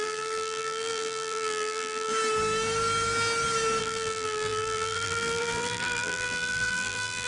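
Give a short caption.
Router spindle running loud at a high, steady whine as it engraves a symbol into a wooden dummy trunk.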